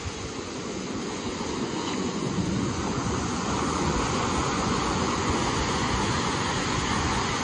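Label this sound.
ocean waves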